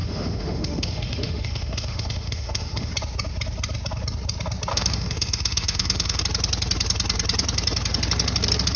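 Motorcycle with sidecar running on the road, its engine drone under heavy wind noise buffeting the microphone; a higher hiss grows louder about halfway through.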